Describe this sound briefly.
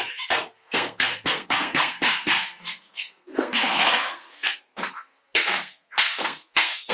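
Hammer blows on galvanized sheet metal.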